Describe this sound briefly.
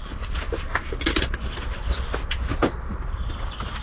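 Irregular metallic clicks and clinks from a wrench and metal parts as a mini lathe's belt tensioner pulley is refitted and tightened down, with a few sharper knocks.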